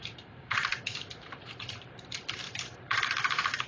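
Computer keyboard typing: one quick run of keystrokes just under a second in, scattered single keys, then a second fast run about three seconds in.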